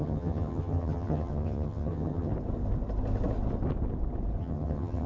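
A vehicle engine running steadily, with low road rumble and wind on the microphone.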